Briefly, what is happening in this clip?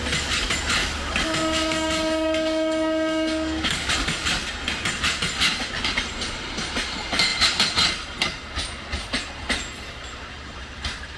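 Passenger train passing and pulling away: a heavy low rumble.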